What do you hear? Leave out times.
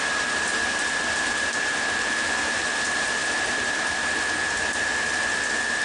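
Steady high humming of cicadas, one unbroken tone, over rain falling on leaves and wet paving with scattered raindrop ticks.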